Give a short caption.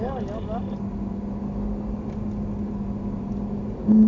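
Ferrari 458 Italia's V8 engine heard from inside the cabin, running at steady revs through a bend.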